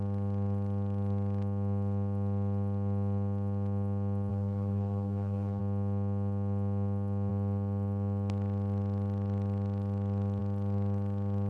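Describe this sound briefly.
Steady electrical mains hum with a stack of even overtones, unchanging in pitch and level: the newsreel has no recorded soundtrack, so only this hum remains.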